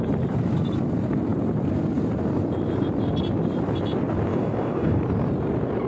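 Motorcycle on the move: steady engine and road noise mixed with wind rushing over the microphone.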